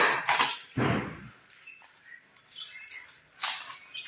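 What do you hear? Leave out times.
Cleaver chopping through grilled chicken on a wooden chopping board.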